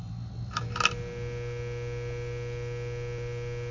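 A steady low electrical hum, broken by two sharp clicks about a second in, the second one louder; after the clicks the hum carries on evenly with several thin held tones over it.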